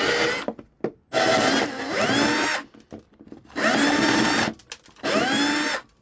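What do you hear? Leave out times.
Handheld power drill boring an oversized hole through a fibreglassed plywood bulkhead, run in about five bursts, each starting with the motor winding up in pitch.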